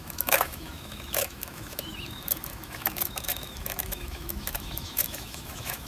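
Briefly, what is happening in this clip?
Crackling and tearing as a fibrous piece of coconut is picked and pulled apart by hand.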